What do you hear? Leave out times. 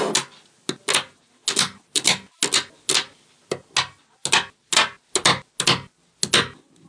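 Small magnetic balls clicking sharply as they snap onto one another, one click after another at an uneven pace, with a few short rattling stretches as rows of balls slide and roll together.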